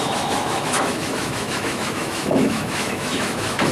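Handheld eraser wiping writing off a whiteboard: a run of quick back-and-forth rubbing strokes, with a few louder strokes along the way.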